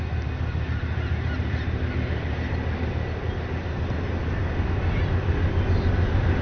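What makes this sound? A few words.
passenger train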